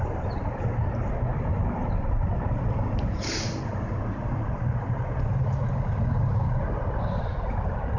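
Steady low rumble of heavy road traffic. About three seconds in there is one short, sharp hiss, the release of a large vehicle's air brake.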